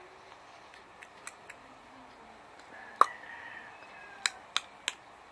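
A run of short, sharp clicks at uneven spacing in a quiet room. The loudest comes about three seconds in, and there are several more in the last two seconds. A faint baby's coo comes near the start.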